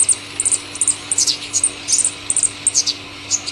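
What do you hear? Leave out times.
Male purple sunbird singing: a fast run of high, thin chips and sweeping notes, broken by rapid buzzy trills.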